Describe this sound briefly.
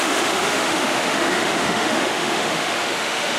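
Ocean surf breaking and washing on the shore: a steady rushing wash that swells and eases slowly.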